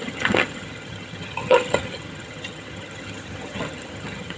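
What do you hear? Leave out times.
A few scattered clinks and taps of a spoon on metal dishware.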